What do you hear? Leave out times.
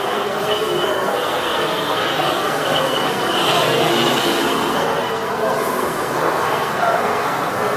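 Steady background noise with faint, indistinct voices in it.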